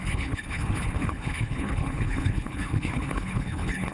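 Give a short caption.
Side-by-side UTV engine running hard on sand, its pitch rising and falling with the throttle, under heavy wind noise on an onboard camera microphone.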